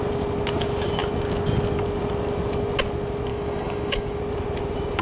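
A few sharp clicks over a steady faint hum and hiss; two loud ones come about a second apart, past the middle.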